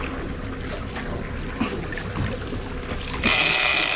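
A big-game fishing reel's clicker buzzing loudly for about a second near the end as line is pulled off the reel. It starts suddenly at a steady pitch, as a marlin held alongside on the leader pulls away.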